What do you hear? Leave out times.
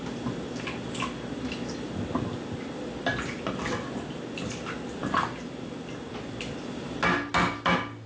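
Kitchen utensils clinking against a cooking pot, scattered light clicks over a steady background noise.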